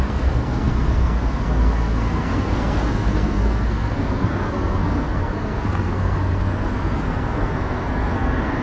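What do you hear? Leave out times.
Road traffic on a busy street.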